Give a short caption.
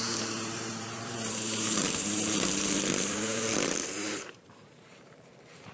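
Ryobi 24V battery-powered string trimmer running, its electric motor whine rising and falling in pitch as the spinning line cuts grass.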